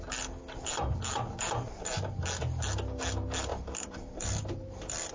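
Ratchet wrench clicking as it tightens the nuts on the U-bolts holding hydraulic quick couplers to a steel bracket, with a run of sharp clicks about two to three a second.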